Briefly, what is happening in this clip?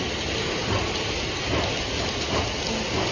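N-gauge KATO EF58 electric locomotive and old-style passenger coaches running on model track.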